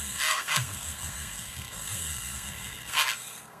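Crayola coloured pencil scribbling a swatch on cardstock: a short run of quick back-and-forth strokes about half a second in and another near three seconds, with soft paper and hand-handling noise between.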